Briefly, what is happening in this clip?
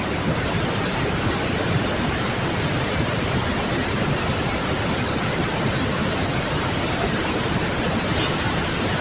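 Steady, unbroken rush of a waterfall, an even hiss with no rise or fall.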